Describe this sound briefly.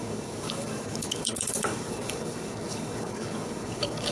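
Glass thermometer clinking against a small glass beaker while a magnesium oxide and hydrochloric acid mixture is stirred.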